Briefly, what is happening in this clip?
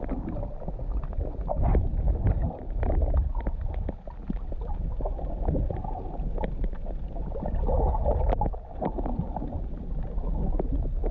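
Muffled underwater sound from a camera held below the sea surface: a steady low rumble and gurgling of water moving around the camera, with a few brief sharp clicks.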